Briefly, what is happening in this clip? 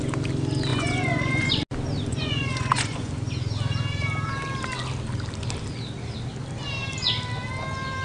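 A metal ladle clinks against an aluminium soup pot in sharp, scattered clicks.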